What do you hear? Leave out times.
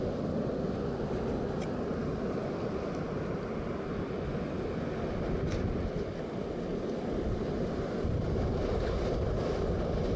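Wind gusting on the microphone over the steady wash of sea surf.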